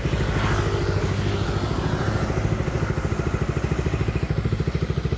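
Motorcycle engine idling with a steady, fast, even pulse.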